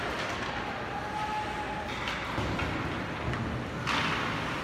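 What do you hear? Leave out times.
Ice rink game noise.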